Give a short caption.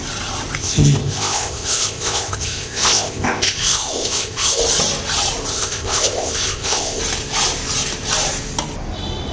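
Metal spatula stirring and scraping a thick, sticky sweet mixture around a metal kadai, in quick irregular strokes against the pan.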